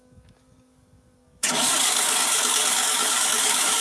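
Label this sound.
engine starter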